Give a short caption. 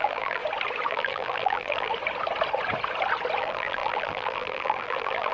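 Shallow stream flowing over rocks, a steady gentle rush of water with many small trickling splashes.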